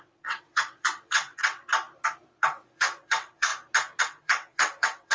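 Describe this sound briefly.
Electric arc welding on a steel beam.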